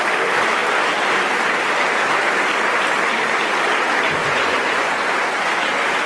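A large crowd of legislators applauding, many hands clapping at once in a steady, sustained ovation.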